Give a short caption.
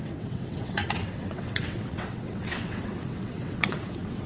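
Pot of ribs at a rolling boil, bubbling steadily, with a few sharp clicks of tongs knocking against the pot as the meat is turned.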